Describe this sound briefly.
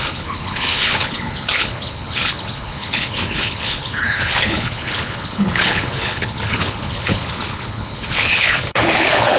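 Steady high-pitched insect chorus, as of crickets or cicadas, carried on without a break. Scattered sharp knocks come over it now and then.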